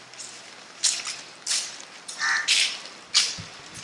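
Crows cawing in the trees: several short, harsh caws spaced irregularly about a second apart, over faint outdoor background.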